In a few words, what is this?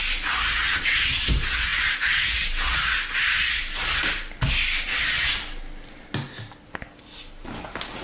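rubbing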